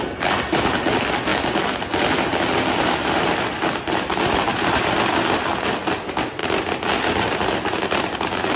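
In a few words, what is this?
firecracker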